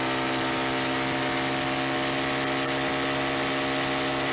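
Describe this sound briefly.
Loud exhaust note of a 2014 Honda Grom's 125cc single-cylinder four-stroke through a Yoshimura full exhaust system, heard right beside the muffler while the bike rides at a steady speed.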